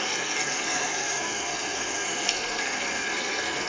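Cooling fans on an electric fish-shocker inverter running steadily, giving an even airy noise over a thin high-pitched whine. These are add-on fans fitted so the unit stays cool while it runs at high output frequency.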